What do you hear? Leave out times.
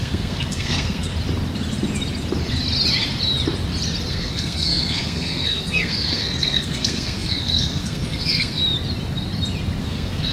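Many wild birds chirping and calling over one another, with a low steady rumble underneath.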